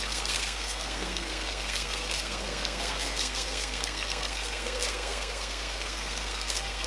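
Chicken pieces frying in a pan: a steady sizzle with scattered crackles.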